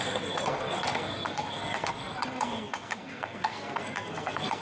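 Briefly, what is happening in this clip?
Shod horses' hooves clip-clopping on stone paving as horse-drawn carriages pass, with people talking around them.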